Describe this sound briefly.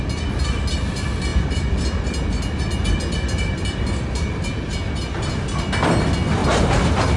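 Freight train cars (covered hoppers and gondolas) rolling past a grade crossing: a steady rumble with fast wheel clatter over the rails.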